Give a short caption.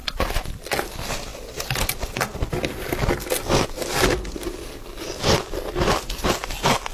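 A block of frozen shaved ice being bitten and chewed: many crisp crunches and crackles in quick succession.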